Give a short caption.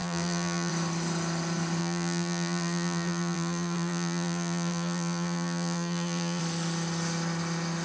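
CNC router spindle running steadily while its bit cuts a groove into a wooden door panel: a constant low hum with a rougher, shifting cutting noise above it.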